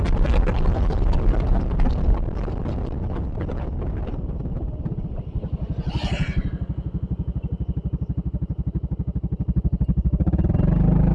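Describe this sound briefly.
Maxi-scooter engine running under way, heard from an onboard camera with wind noise.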